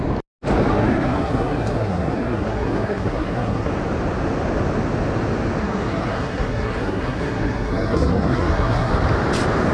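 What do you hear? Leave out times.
Steady wind buffeting the microphone over the wash of surf on a sandy beach.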